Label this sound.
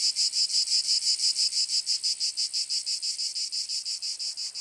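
cricket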